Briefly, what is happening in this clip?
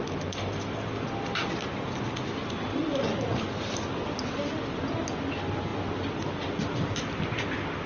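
A kitten playing on a bedsheet.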